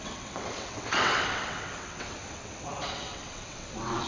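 A badminton racket strikes the shuttlecock with a sharp crack about a second in, echoing briefly in the hall. A few fainter taps of play come before and after it.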